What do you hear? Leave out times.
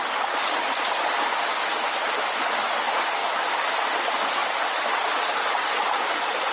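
Hand saw cutting through green bamboo poles, the blade rasping back and forth in steady strokes.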